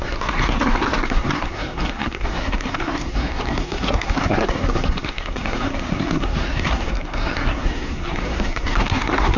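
Mountain bike riding fast down a rough, frosty dirt singletrack: steady tyre noise on the ground, with constant rattling and knocking from the bike over the bumps.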